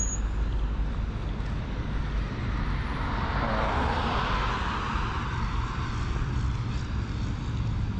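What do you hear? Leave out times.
Road traffic going past close by: a steady low rumble.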